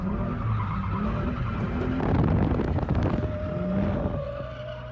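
Holden VU Commodore's V6 engine running hard, heard from inside the cabin, with the tyres squealing as the car slides through a corner; loudest about halfway through.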